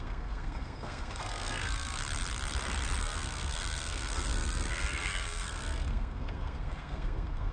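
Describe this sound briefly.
Wind rumbling on the microphone in rain.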